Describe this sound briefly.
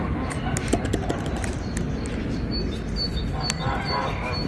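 Computer keyboard typing: scattered, irregular keystroke clicks over a low steady background hum.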